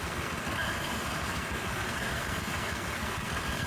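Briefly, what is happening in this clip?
Motor-driven wood lathe running steadily while sandpaper is held against the spinning turned wooden spindle, an even, unbroken machine noise.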